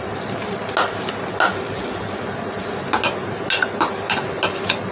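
Metal spoon clicking and tapping against the chopper bowl and a plastic bowl while ground kebab meat is scraped out: a couple of separate taps, then quicker taps from about three seconds in.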